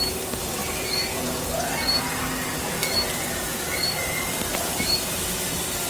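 A bird chirping about once a second, short high chirps, over the low hiss and faint crackle of wood burning in a homemade tin-can rocket stove.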